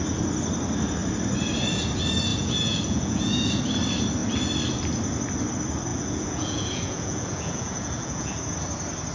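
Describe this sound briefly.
Airplane passing overhead.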